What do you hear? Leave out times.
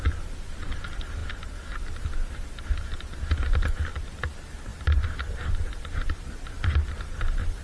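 Ogso Spencer freeride skis sliding through deep powder snow, a hiss that swells and fades as the skier moves, with wind buffeting the camera microphone in low rumbles and scattered small clicks.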